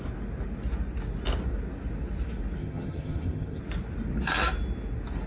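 Spoon and food packaging being handled at a table: a few faint clicks, then one brief, louder scrape about four seconds in.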